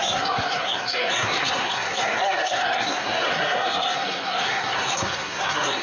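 Basketball arena during live play: a ball being dribbled on the hardwood court and short sneaker squeaks, over a steady crowd murmur.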